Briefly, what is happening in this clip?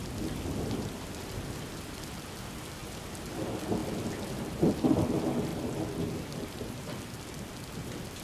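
Steady rain falling.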